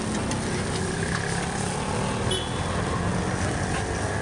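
Steady street noise: a motor vehicle's engine running under a constant hiss, with a few faint clicks.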